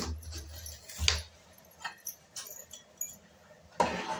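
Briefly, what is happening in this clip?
Scattered clinks and knocks of steel pots and utensils being handled at a gas stove.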